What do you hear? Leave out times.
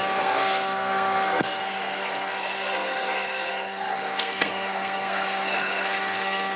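Bandsaw running steadily, its blade cutting a curved line through a thick glued-up wooden panel: a constant motor hum with the hiss of the blade in the wood.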